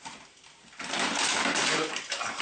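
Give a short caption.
Plastic toy RC car chassis being handled and picked out of a pile.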